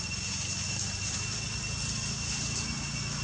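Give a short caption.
Steady outdoor background noise: a continuous low rumble with a constant high-pitched whine over it and faint scattered ticks.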